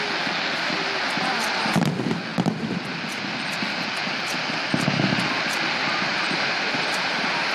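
Distant fireworks display: dull bangs from shells going off, about two seconds in, again shortly after, a cluster around five seconds, and another near the end, over a steady rushing background noise.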